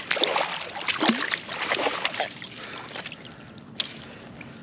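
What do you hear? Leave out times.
Irregular splashing and sloshing of water at the side of an inflatable kayak as a hooked pike is brought in.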